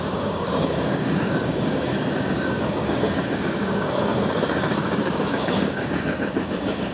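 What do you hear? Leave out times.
CSX freight train's autorack cars and a lumber-loaded flatcar rolling past at speed: a steady rumble of steel wheels on rail with a rapid clickety-clack.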